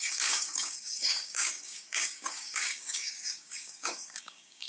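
Flat steel spatula scraping and clinking against a metal kadhai while spices are stirred and roasted in a little oil. The strokes come about two or three a second and thin out near the end.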